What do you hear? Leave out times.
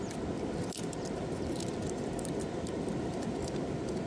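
A garlic bulb being broken apart into cloves by hand.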